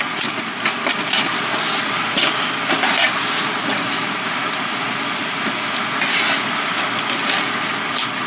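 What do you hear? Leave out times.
Hand-held multi-blade meat tenderizer punched again and again into a raw beef steak, each stroke a sharp click or tap as the blades go through the meat and strike the wooden cutting board.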